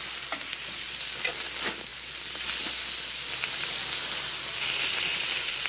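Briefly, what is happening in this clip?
Food frying: a steady sizzling hiss with frequent small crackles and pops.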